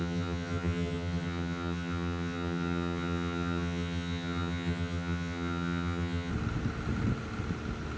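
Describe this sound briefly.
Steady low mechanical rumble with a constant hum and irregular low thuds.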